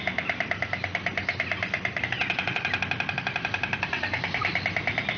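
White stork clattering its bill at the nest: a rapid, even wooden rattle of the mandibles snapping together. The clatter grows fuller for a second or two in the middle.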